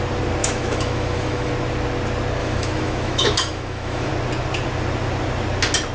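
Sharp metal clicks and clinks of hand tools and small-engine parts being handled on a workbench, about half a dozen, the loudest a short rattle about halfway through, over a steady hum.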